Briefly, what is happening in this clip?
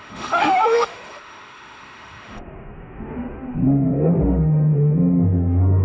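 Dog startled by a toy tiger.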